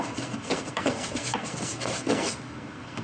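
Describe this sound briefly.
Paintbrush scrubbing and dabbing acrylic paint onto a dollhouse wall in a scumbling technique: a busy run of scratchy bristle rubs broken by irregular taps.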